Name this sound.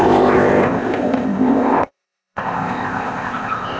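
motorcycle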